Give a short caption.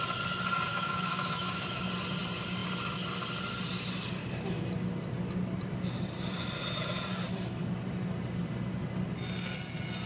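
Bandsaw running with a steady motor hum while its blade cuts through a wooden block, the high cutting noise rising and falling away again several times as the piece is fed into the blade in short cuts and pulled back.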